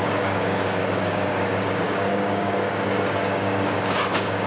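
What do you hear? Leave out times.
Hitachi KMC 520 BTV high-reach demolition excavator's engine and hydraulics running steadily under load, with occasional sharp cracks and crunches of concrete as its demolition tool breaks into the building.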